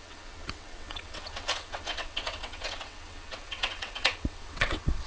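Computer keyboard typing: an irregular run of key clicks starting about half a second in, as a password is typed at a login prompt.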